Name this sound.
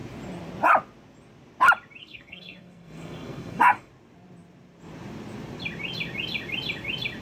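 dog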